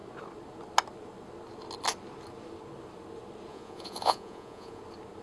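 Light clicks and taps of the metal pulley housing cover and its small screws being handled and fitted onto the telescope mount: three sharp clicks a second or two apart, the loudest near the end, over a faint steady hum.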